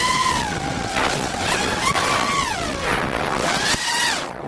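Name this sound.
quadcopter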